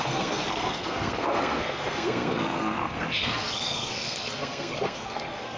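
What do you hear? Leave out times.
Wind and water lapping around a small boat at sea.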